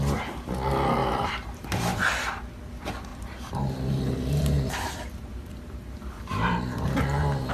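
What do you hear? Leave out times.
Two pit bulls playfighting, growling and grumbling at each other in short, irregular bursts, with scuffling knocks between; the growls are play, not aggression.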